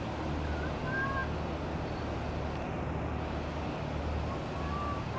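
Catamaran fast ferry with MJP waterjets manoeuvring at low speed: a steady rush of engine and waterjet noise with a low hum that swells and fades. A few faint high calls sound over it, about half a second in and near the end.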